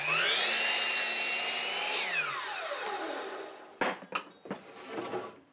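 Sliding compound miter saw starting with a rising whine and cutting through a short piece of old board. It is released about one and a half seconds in, and the blade winds down with a falling whine. A few knocks of wood being handled on the saw follow near the end.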